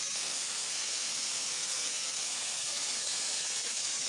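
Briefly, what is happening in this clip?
Mountain waterfall: water pouring over a rock ledge in several strands and crashing onto the rocks below, a loud steady rush.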